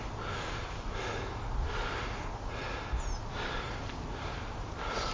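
A person breathing hard in quick, regular breaths, roughly one a second, as a mountain biker does on a steep climb.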